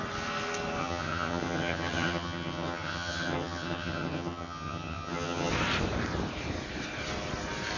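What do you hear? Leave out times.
Engine and propeller of a large radio-controlled aerobatic model plane in flight.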